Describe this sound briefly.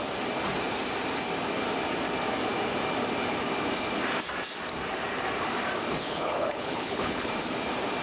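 Square-bottom paper shopping bag making machine running: a steady, loud mechanical clatter of its conveyors, rollers and folding stations, with a few sharp clicks scattered through it.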